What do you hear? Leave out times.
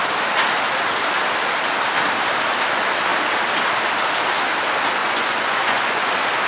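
Steady rain falling, its drops splashing on a wet concrete floor.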